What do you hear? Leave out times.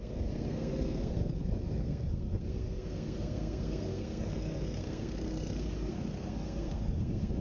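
An engine running steadily at a constant speed, a low even drone.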